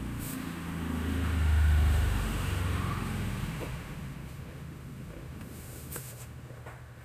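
Domestic cat purring in labour, a low, steady rumble that swells about one and a half seconds in and then slowly fades.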